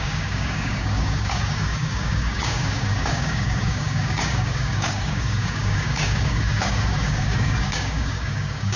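Benchtop automated box-processing machine running: a steady low machine hum with about eight sharp clicks spaced roughly half a second to a second apart. It cuts off abruptly near the end.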